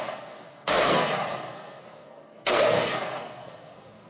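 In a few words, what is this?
rifle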